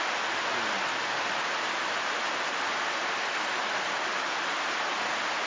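Steady, even outdoor hiss with no distinct events, and a faint voice briefly about a second in.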